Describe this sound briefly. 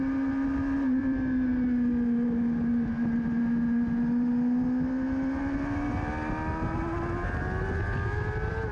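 Motorcycle engine running hard on a circuit lap, heard from a camera on the bike.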